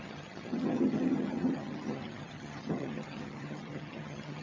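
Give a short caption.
Chicken satay sizzling over a charcoal grill as a steady hiss.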